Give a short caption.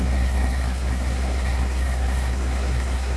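Four-stroke diesel engine on a laboratory test rig running steadily: a loud, even low drone that does not change.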